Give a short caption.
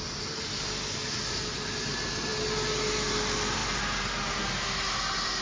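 Aerosol spray-paint can hissing as it sprays black outline lines onto a wall, with only small shifts in the hiss.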